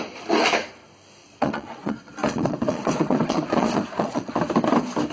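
White vinegar being poured into a plastic tub over a steel saw blade, splashing steadily from about one and a half seconds in until near the end, to fill a vinegar-and-salt rust-removal soak.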